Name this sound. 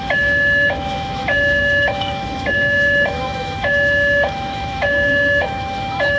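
level crossing alarm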